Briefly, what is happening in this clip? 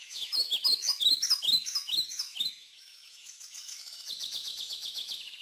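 Birds singing.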